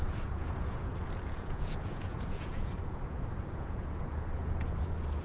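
Wind rumbling on the microphone, with a few faint high clicks and short chirps scattered through.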